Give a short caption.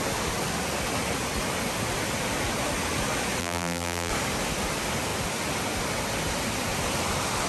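White water of a mountain creek cascading over boulders below a waterfall.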